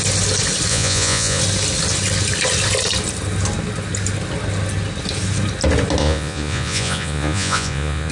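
Water poured into a metal pot of spiced rice, splashing and gurgling, with the pouring stopping about two and a half seconds in. Then a slotted plastic spoon stirs the liquid, with a clunk against the pot about five and a half seconds in, over a low steady hum.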